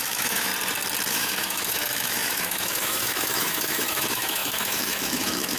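Electric hand mixer running steadily, its beaters whisking egg whites in a stainless steel bowl while hot sugar syrup is poured in to make Italian meringue.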